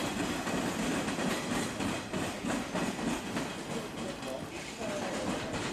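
Electric commuter train running through the station at close range: a loud, steady rumble of wheels on rails.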